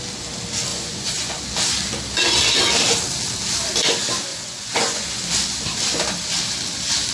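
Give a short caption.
Slotted spatula stirring and scraping grated jackfruit and coconut around a clay pot, in repeated irregular strokes, over a steady light sizzle of the stir-frying food.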